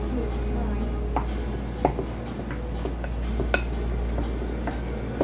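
Scattered light clicks and taps of food preparation at a table: a knife on a thin plastic cutting board while cheese slices are cut, and a spatula working in a glass mixing bowl of ground beef, about one tap a second.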